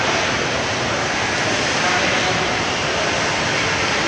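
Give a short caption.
Steady indoor shopping-mall background noise, an even hubbub with faint distant voices.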